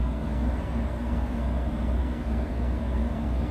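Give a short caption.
Mercedes Sprinter van engine, warm, idling.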